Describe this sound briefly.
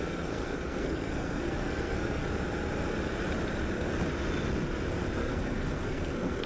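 Racing kart engine heard from on board, running hard, its pitch rising and falling as the kart speeds up on the straights and slows for the corners.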